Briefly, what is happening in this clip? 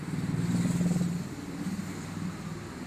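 Road traffic: a steady low engine rumble.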